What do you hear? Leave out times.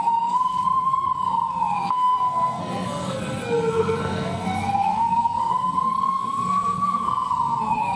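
A siren wailing, its pitch rising and falling slowly in two long sweeps, over a low rumble.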